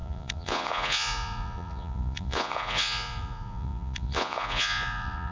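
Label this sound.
steel target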